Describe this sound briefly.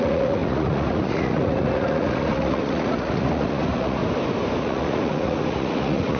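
Heavy ocean surf rushing and breaking, with wind buffeting the microphone. A few short held tones sit above it.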